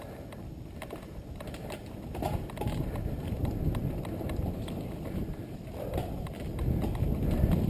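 Mountain bike ridden fast over a dirt singletrack, heard from a helmet-mounted camera: a steady low rumble of tyres and wind on the microphone, with many rattling knocks from the bike over bumps. It grows louder from about two seconds in.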